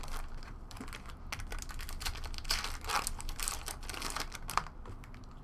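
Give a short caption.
Foil trading-card packs being torn open and crinkled by hand, with a stack of cards flipped and handled in between.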